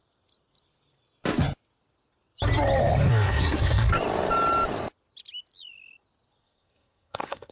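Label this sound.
small boxes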